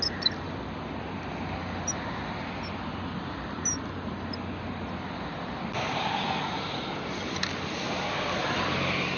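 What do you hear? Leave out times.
Steady background noise of distant road traffic.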